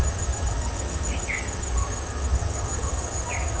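A cricket chirping steadily in the background, a thin high rapid pulsing. A low rumble fades out over the first second.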